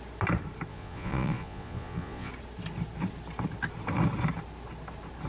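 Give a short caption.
Handling clicks and knocks of a Penn 525GS baitcasting reel, its graphite frame and side-plate parts being turned and pushed together as the bearing is fitted onto the main shaft.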